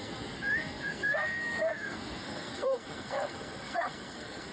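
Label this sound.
dog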